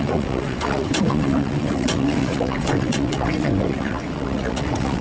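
On an open fishing boat, a low steady hum of an outboard motor running under wind and water noise, with several sharp clicks and knocks from handling gear on the boat.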